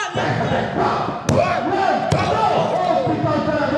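Two sharp impacts on a wrestling ring, about 1.3 and 2.1 seconds in, the second soon after the first, with voices shouting throughout.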